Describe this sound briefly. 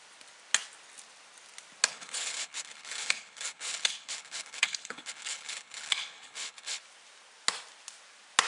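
Repeated chopping.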